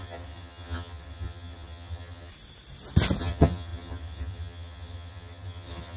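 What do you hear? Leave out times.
A tent being staked out: scattered clicks and light knocks as metal tent pegs are pushed into wet grassy ground and the flysheet is tugged.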